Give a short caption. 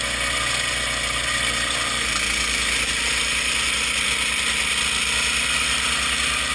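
Honda HS1132 track-drive snowblower's engine running steadily.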